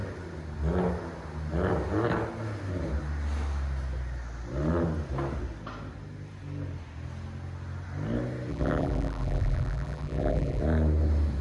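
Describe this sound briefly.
A 2015 Ford Focus ST's turbocharged 2.0-litre four-cylinder exhaust, running through a Carven TR-series muffler with the rear muffler deleted. It is revved in about a dozen short blips and drops back to a low idle drone between them.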